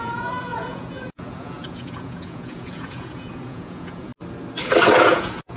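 Water poured into a plastic Blendtec commercial blender jar, its pitch rising as the jar fills. About four and a half seconds in, ice cubes are dropped into the jar in a short, loud clatter, the loudest sound here.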